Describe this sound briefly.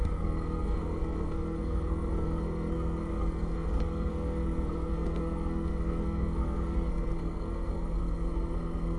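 Motorcycle engine running at a steady speed, with wind rumbling on the microphone.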